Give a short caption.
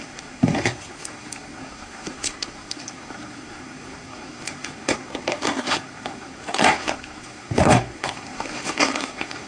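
Cardboard earbud box being handled.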